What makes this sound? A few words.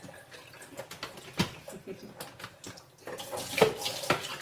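pouring water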